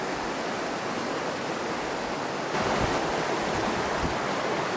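Steady rushing of river water flowing among rocks at the bank, growing louder a little past halfway.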